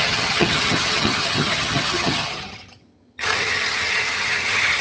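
Milwaukee M12 cordless ratchet running under load as it drives a screw through the dishwasher's top mounting bracket into the underside of the counter. It runs twice, each time for about three seconds, with a short pause about three seconds in.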